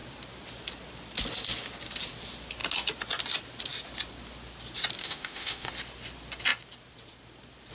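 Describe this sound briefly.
Paper stickers being peeled off their backing and handled, in scattered short crackles and rustles.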